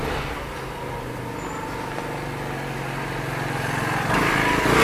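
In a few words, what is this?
motor vehicle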